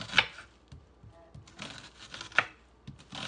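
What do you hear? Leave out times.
Kitchen knife slicing a red onion on a wooden cutting board.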